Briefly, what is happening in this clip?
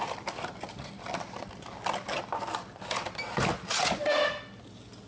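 A Funko Pop cardboard box and its clear plastic insert being opened and handled: scattered clicks, rustles and plastic crinkles.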